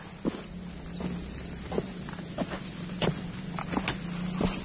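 Insects chirring in a steady high-pitched drone, with irregular footsteps crunching on the small stones of a mountain trail.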